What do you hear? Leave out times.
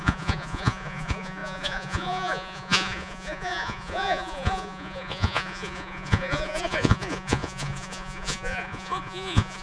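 Basketball dribbled and bouncing on an outdoor hard court, sharp ball impacts scattered throughout, with players' voices calling out in the background.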